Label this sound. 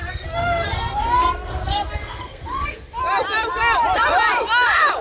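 voices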